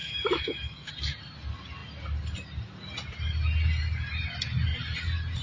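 Outdoor ambience: an uneven low rumble, louder in the middle, with scattered small clicks and faint bird chirps.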